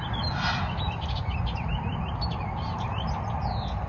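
Several wild birds chirping, with many short, quick calls throughout, over a steady low background rumble.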